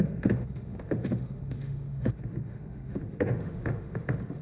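Irregular clicks and taps of a screwdriver working on a motorcycle instrument cluster's plastic housing. Small metal screws are set down on a wooden table as they come out.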